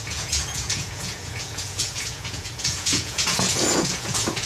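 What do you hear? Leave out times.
Soft, irregular clicks and rustles of fingers handling and stretching raw crescent roll dough in a cast iron skillet, close to the microphone.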